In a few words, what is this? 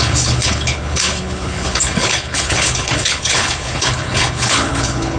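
clicks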